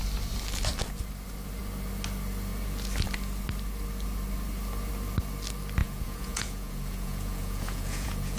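Dwarf hamsters in a wire cage making about a dozen short, sharp clicks and ticks, scattered irregularly, over a steady low hum.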